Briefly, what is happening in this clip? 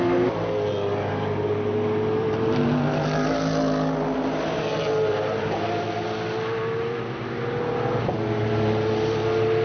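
Racing engines of GT race cars passing one after another, each note climbing and dropping through gear changes.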